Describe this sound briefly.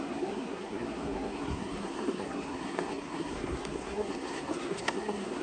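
Shallow creek water running and swishing as a plastic gold pan is dipped and swirled in it to wash gravel. The sound is a steady water noise with a few faint clicks.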